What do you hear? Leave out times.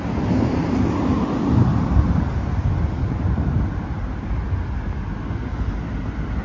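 City street traffic.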